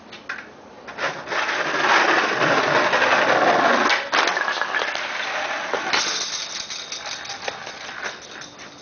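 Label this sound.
skateboard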